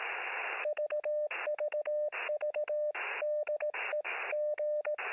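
Radio static hiss, then a Morse code tone keyed in dots and dashes, with short bursts of static between the characters, all with the narrow sound of radio audio.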